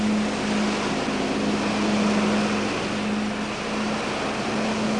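Steady rushing noise with a constant low hum beneath it.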